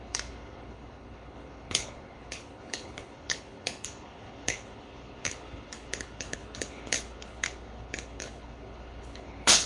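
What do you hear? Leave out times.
Metal balisong trainer (a Nautilus clone) being flipped: its handles clack against each other in irregular runs of sharp clicks.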